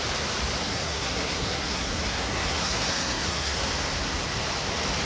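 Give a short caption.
Sea surf washing on the shore.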